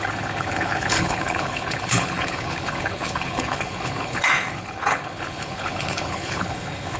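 Cubes of winter melon tipped from a plate into simmering red curry, over the steady low bubbling of the curry. A few sharp knocks come through, the loudest about halfway through.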